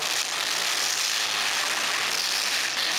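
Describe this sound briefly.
Several four-cylinder compact demolition derby cars' engines running and revving together, a loud, steady din.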